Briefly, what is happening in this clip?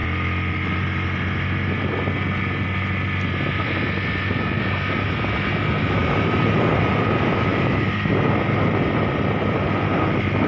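Motorcycle engine running at road speed, heard with steady wind noise on the microphone while riding.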